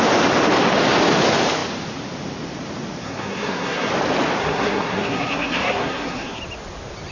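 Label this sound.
ocean waves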